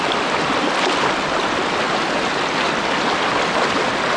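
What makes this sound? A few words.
river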